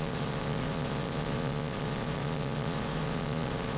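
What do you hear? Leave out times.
Steady low electrical hum, unchanging in pitch and level.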